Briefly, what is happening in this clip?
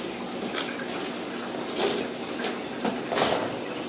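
Kittens playing with toys on a tile floor: scattered light taps, knocks and scuffs over a steady low hum.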